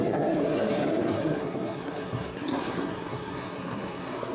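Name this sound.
waves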